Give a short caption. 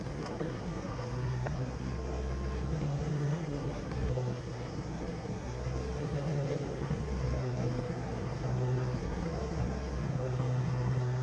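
A Jeep driving slowly over a rough, rocky dirt road: the engine runs with its low note swelling now and then under throttle, and the tyres crunch over gravel with occasional knocks.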